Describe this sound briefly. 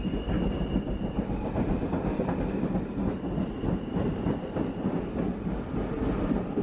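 R160A New York City subway train running through the station.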